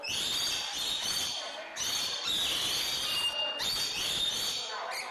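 Rainbow lorikeets screeching and chattering in repeated shrill bursts, each lasting up to about a second and a half.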